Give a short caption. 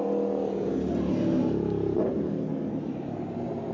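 Street traffic: a motor vehicle engine running nearby, its pitch sinking and rising slowly as it changes speed.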